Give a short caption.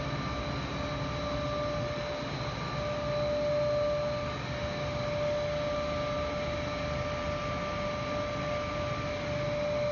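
PVC wall panel extrusion line running: a steady machine hum with a constant high-pitched whine over it.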